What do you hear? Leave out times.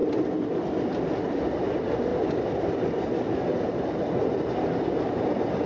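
Interurban tram railcar running along the track, heard from the driver's cab: a steady rumble of the running gear.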